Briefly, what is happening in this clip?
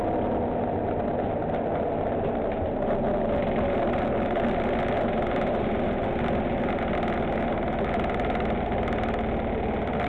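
MCW Metrobus Mk2 double-decker's engine and drivetrain running steadily as the bus drives, heard from the lower-deck passenger saloon.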